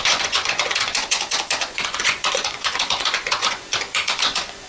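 Typing on a computer keyboard: a quick, uneven run of key clicks that stops shortly before the end.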